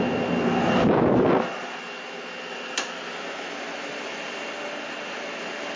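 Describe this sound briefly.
2017 5,000 BTU Kool King window air conditioner running on low fan with its compressor on, a steady hum of fan and compressor.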